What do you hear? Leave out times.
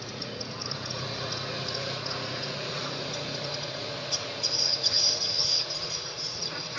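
Steady high chirring of insects.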